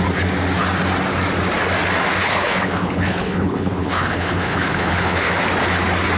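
Beach wind and surf noise, a hiss that swells and fades every couple of seconds, over a steady low hum.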